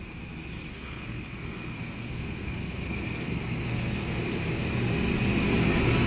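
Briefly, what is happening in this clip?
Freight train of tank wagons hauled by two class 1275 diesel locomotives rolling through.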